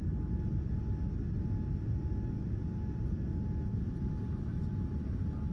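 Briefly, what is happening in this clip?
Boeing 787-9 cabin noise heard from a window seat over the wing on approach with flaps extended: a steady low rumble of engine and airflow noise, with a faint steady whine above it.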